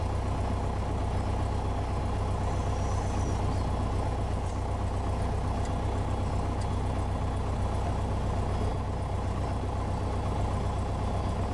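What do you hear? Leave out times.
Piper Cherokee's piston engine and propeller running steadily at low power, heard from inside the cockpit as an even, unchanging drone.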